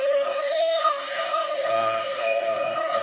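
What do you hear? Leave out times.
Federal Signal Thunderbolt 1000T rotating outdoor warning siren sounding a steady tone, its pitch holding level throughout.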